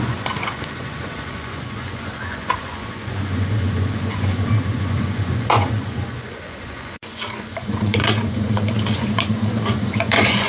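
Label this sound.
pouring milk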